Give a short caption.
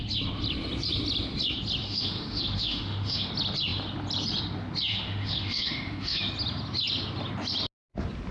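Small songbirds chirping busily.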